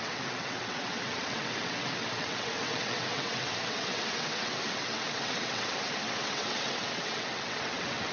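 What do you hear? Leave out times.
Mexico City Metro train moving alongside the platform: a steady rushing noise with no distinct tones.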